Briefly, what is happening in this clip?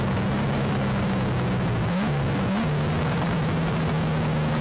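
1971 Triumph GT6's straight-six engine running hard under racing load, heard loud from inside the cabin.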